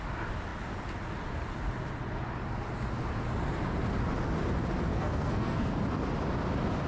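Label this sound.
wind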